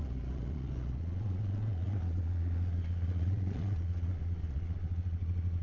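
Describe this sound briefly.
Honda Talon 1000R side-by-side's parallel-twin engine running while driving, its revs rising and falling again and again.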